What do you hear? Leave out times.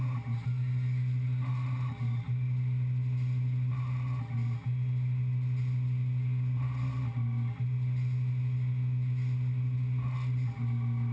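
Tormach 1100M CNC milling machine cutting under flood coolant: a steady low machine hum.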